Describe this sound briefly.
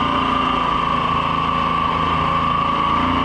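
Treefarmer skidder's diesel engine running as the machine is driven.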